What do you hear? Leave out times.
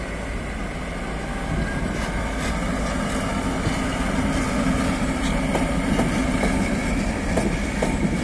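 Locomotive passing slowly on the station tracks.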